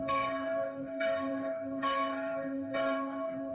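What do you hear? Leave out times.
The smaller of two 1952 Van Bergen (Heiligerlee) church bells in a wooden bell frame, strike note D-flat, swing-rung on its own.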